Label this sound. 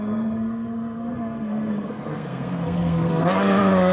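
race car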